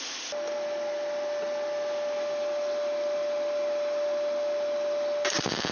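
A hiss stops abruptly just under half a second in, giving way to a steady hum with one held tone from the welding setup. About five and a half seconds in comes a short burst of MIG welding arc, about half a second long and the loudest sound here, as a tack weld joins sections of a steel wheel flange.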